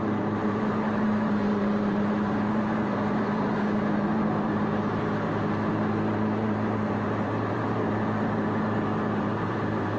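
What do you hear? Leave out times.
Bad Boy ZT Elite zero-turn mower's engine running steadily under mowing, a constant drone.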